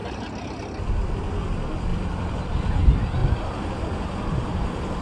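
A car engine running, a low rumble that grows louder about a second in and peaks around three seconds in.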